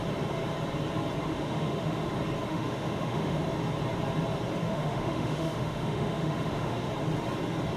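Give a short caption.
Steady, unchanging machine hum in the room, with no other events.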